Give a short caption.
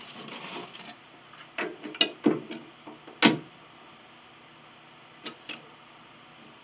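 Knocks and clanks of a metal C-clamp being picked up and set over a freshly glued wooden piece on a piano pinblock.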